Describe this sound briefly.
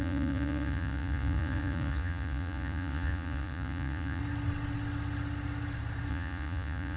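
Volvo EC27 mini digger's diesel engine running steadily while it works a grading beam.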